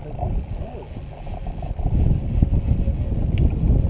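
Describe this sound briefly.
Wind buffeting the camera microphone in gusts, a loud low rumble that swells and fades, with indistinct voices underneath.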